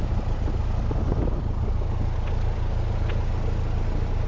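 Single-engine light aircraft's piston engine and propeller running, heard from inside the cockpit: a steady, loud, deep drone.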